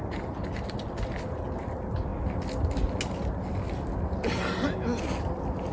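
Wind noise on the camera microphone, a steady low rumble, with a few faint clicks scattered through it.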